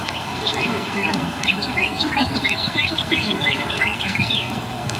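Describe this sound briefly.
Horse trotting on soft arena sand, its hoofbeats faint and muffled.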